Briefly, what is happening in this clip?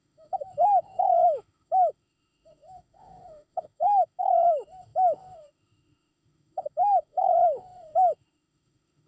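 Spotted dove cooing.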